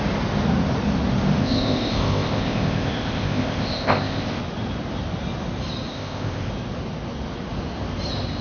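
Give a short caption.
Street traffic: a motor vehicle passes.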